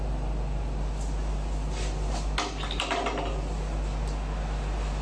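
Metal clinks and knocks of an espresso portafilter being handled and locked into the group head of an Ascaso Steel espresso machine, with a cluster of sharp clacks between two and three seconds in. A steady low hum runs underneath.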